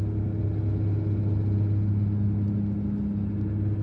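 Turboprop airliner climbing after takeoff, heard from inside the cabin: a steady propeller and engine drone with a deep constant hum and higher steady tones above it.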